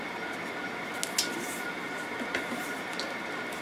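Handling noise from a 1/6-scale action figure being posed: a few light clicks and soft rustles as its legs are bent, over a steady background hiss.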